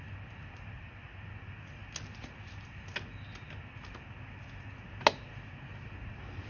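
A few faint, sparse clicks of tools and parts being handled during brake assembly, with one sharper click a little under five and a half seconds in, over a low steady hum.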